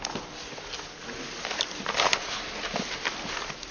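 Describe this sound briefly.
Sheets of paper script being handled and rustled, a few irregular sharp crinkles and taps scattered through.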